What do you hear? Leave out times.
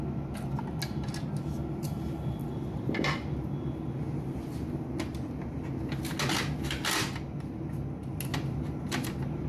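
Irregular clicks, taps and a handful of louder knocks of a screwdriver and plastic parts being worked inside an opened HP LaserJet printer as its laser scanner unit is loosened and lifted out, over a steady low hum.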